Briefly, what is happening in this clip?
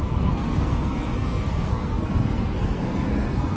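Steady city traffic noise: an even, low rumble with no distinct events.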